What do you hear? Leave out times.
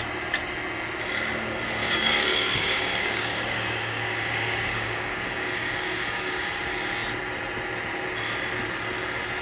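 Wood lathe spinning an alder blank while a hand-held turning tool cuts it, a continuous scraping cut over the lathe's steady hum. The cut swells and eases several times as the tool is pushed along the curve.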